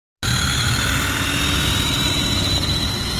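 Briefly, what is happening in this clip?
Electric RC monster trucks driving hard, their motors and gears whining up and down in pitch as they accelerate and slow.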